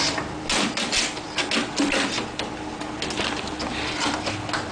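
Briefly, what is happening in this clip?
Thin PVC ceiling tile clicking and tapping against the ceiling grid as it is pushed up and settled into place.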